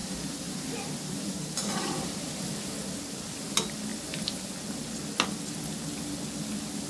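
Fenugreek (methi) pakodas deep-frying in hot oil in a metal kadai: a steady sizzle, with a perforated metal spatula stirring them and clinking sharply against the pan twice, about four and five and a half seconds in.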